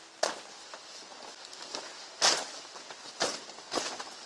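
A dao (long machete blade) slashing through leafy plant stalks, about five sharp cuts with rustling leaves between them.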